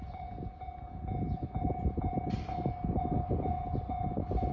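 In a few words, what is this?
crossing alarm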